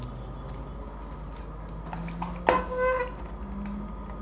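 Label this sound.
drinking straw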